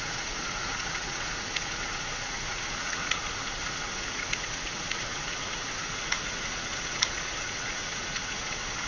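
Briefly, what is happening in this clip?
Underwater sound picked up by a submerged Water Wolf underwater camera: a steady hiss.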